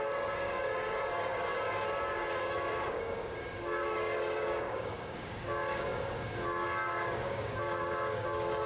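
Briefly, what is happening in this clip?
GE P42DC locomotive's multi-chime air horn giving a horn show: a few short blasts.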